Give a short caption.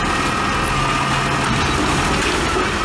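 Automated side-loader garbage truck's diesel engine running with a steady hydraulic whine while its arm lifts and dumps carts into the hopper. There are several sharp knocks along the way.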